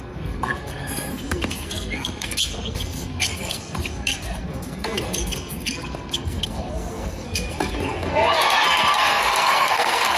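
Tennis rally on a hard court: repeated racket strikes on the ball and ball bounces over a murmuring crowd. About eight seconds in, the crowd breaks into loud cheering and shouts as the point ends.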